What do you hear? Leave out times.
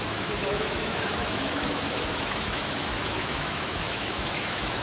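Indoor fountain splashing steadily: water falling from a tiered basin fountain and from lion-head wall spouts into a shallow pool.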